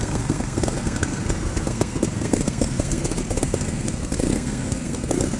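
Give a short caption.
Trials motorcycle engines running and revving unevenly on a dirt trail, continuous throughout.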